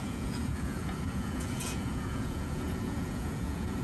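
A paratha frying in butter on a large flat tawa, with a few sharp clicks of the metal spatula against the griddle as it is turned, over a steady low rumble.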